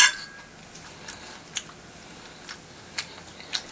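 Close-miked mouth sounds of chewing rotisserie chicken: a short, louder wet smack just after the start, then scattered soft clicks and smacks every half second or so.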